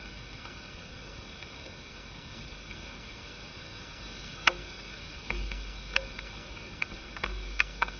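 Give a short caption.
Light rain falling on a bird bath and the camera.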